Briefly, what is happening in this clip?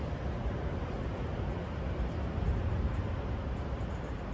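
Freight train of covered hoppers and boxcars rolling slowly past, a steady low rumble of steel wheels on rail.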